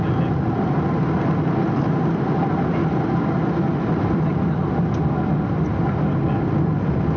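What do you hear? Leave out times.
Loud, steady cabin roar of a Boeing 777-300ER rolling out on the runway after touchdown, with its spoilers raised. Its GE90-115B engines, the air rushing over the wing and the wheels on the runway blend into one rumble, with a faint steady hum through it.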